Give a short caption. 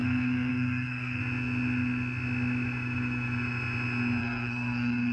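Radio-controlled airplane's motor and propeller running steadily at high throttle, heard from a camera on board.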